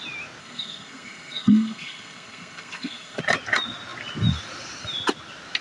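Birds chirping, short repeated calls, with a few sharp clicks between about three and a half and five and a half seconds in and a dull thump about one and a half seconds in.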